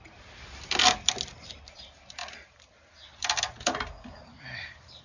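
Metal clinking and clicking in two short clusters about two and a half seconds apart, as metal tools and parts are handled on a steel surface.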